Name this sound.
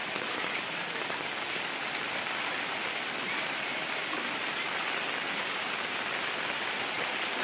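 rain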